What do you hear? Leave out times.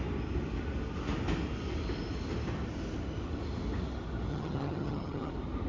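New York City Subway trains running on elevated steel track: a steady low rumble with wheel squeal wavering up and down in pitch.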